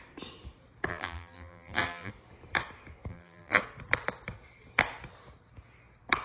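Silicone pop-it fidget toy bubbles being pressed, making irregular soft pops about two a second.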